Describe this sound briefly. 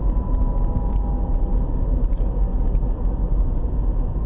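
Car driving at road speed, heard from inside the cabin: a steady low rumble of engine and tyre noise.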